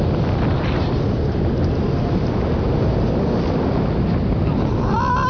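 Steel roller coaster train running at high speed along its track, with wind rushing over the on-ride microphone and a constant rumble. Near the end a rider gives a brief high-pitched yell.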